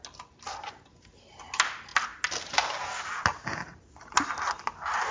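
Handling of a new computer mouse and its packaging: a scattering of sharp clicks and taps among bouts of rustling.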